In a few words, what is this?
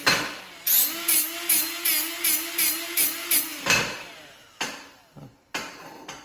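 die grinder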